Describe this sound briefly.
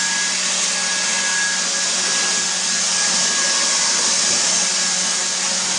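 Handheld leaf blower running steadily at full speed, with a hum and a whine, blowing the dust out of a pleated air filter.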